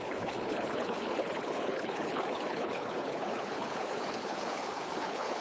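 Water running steadily along a stone-lined acequia irrigation canal.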